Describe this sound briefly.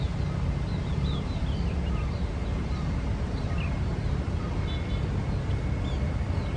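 Distant jet airliner on its takeoff roll: a steady low rumble.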